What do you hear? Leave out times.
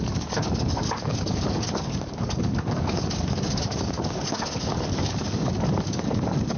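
A sailboat's sail flapping in strong wind: a dense run of irregular slaps over wind noise on the microphone.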